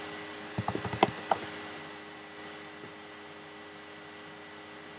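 A quick run of keystrokes on a computer keyboard about a second in, then a single keystroke a second later, over a faint steady hum. This is typing a login name and pressing Return.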